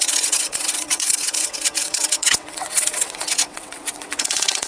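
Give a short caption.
Steel roll-bar tubing and tube-bender parts being handled: rapid clinks, knocks and clatter of metal, with short squeaky chirps over a faint steady hum.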